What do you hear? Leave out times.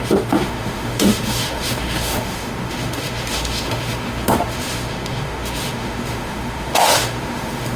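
Handling noise as a stethoscope is taken out of its white box: a few scattered light taps and clicks.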